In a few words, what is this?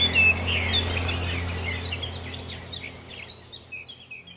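birdsong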